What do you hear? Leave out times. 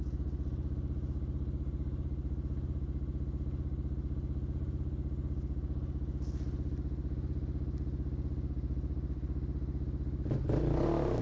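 Dirt bike engine idling steadily.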